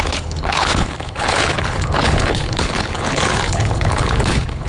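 Plastic bale wrapping being slit with a knife and pulled open by hand: crinkling and tearing plastic in several bursts, with sharp cracks.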